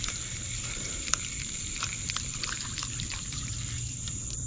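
Steady high-pitched drone of crickets or other insects over a faint low hum, with scattered light ticks and small water splashes as a small sunfish is reeled in to the boat on a spinning reel.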